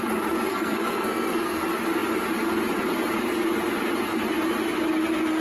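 The Breville Barista Express's built-in conical burr grinder running steadily, grinding coffee into the portafilter with a loud whirring hum. It starts to wind down right at the end.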